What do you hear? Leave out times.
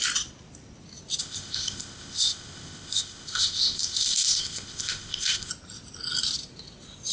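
A sheet of origami paper being folded and creased by hand: irregular crisp rustles and crinkles, with a few sharper snaps of the paper.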